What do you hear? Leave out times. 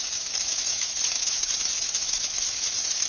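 Small garden waterfall fountain splashing steadily into a pond.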